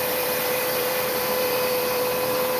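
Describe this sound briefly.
Langmuir Systems MR-1 CNC mill cutting mild steel with a six-flute carbide end mill at 5,000 RPM, with mist coolant spraying.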